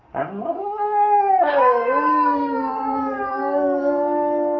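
A Siberian husky and a woman howling together. A rising howl starts just after the beginning, and from about two seconds in one long, steady howl is held.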